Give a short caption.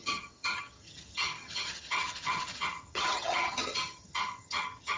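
Metal spatula and wire-mesh skimmer clanking and scraping against a steel wok of hot oil, with many sharp ringing knocks, as bits are scooped out of the oil.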